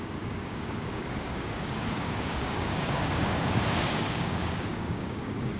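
Wind rumbling on the microphone over a steady hiss of gentle surf. The hiss swells to a peak about four seconds in, then eases.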